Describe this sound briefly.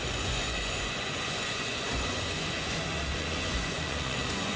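Airbus A400M's four turboprop engines running on the ground: a steady high whine over a low rumble.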